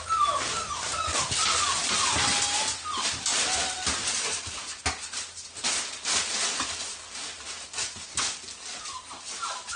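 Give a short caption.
Puppies whining and whimpering in quick runs of short, wavering high calls while they play-fight, in two bouts.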